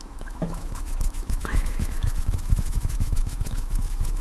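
Hands rubbing and tapping close to a microphone: a busy run of quick scratchy clicks over low, muffled thumps, building up about a second in.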